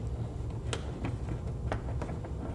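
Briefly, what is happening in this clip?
Light, irregular clicks and taps of a hand unscrewing a small screw from a plastic wheel-well liner, over a low steady hum.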